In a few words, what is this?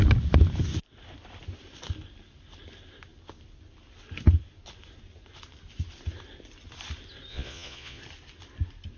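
footsteps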